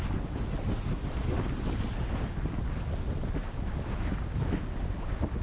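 Wind buffeting the microphone, with water rushing and splashing irregularly along the hull of a Viper 640 sportsboat sailing at speed.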